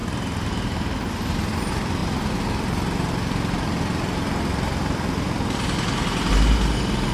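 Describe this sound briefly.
Distant jackhammer hammering steadily amid street traffic noise.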